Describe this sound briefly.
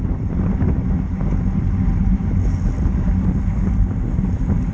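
Wind rushing over the microphone with a steady low road rumble, as heard from a moving bicycle, with a couple of faint clicks.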